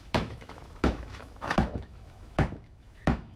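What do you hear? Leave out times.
Club hammer striking concrete rubble, breaking it into smaller pieces.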